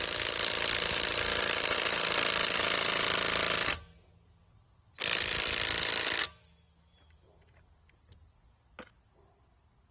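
Dayplus 21 V cordless 1/2-inch impact wrench hammering on a car wheel's lug nut: one loud run of about four seconds, a pause, then a second, shorter run of about a second, after which the nut comes loose.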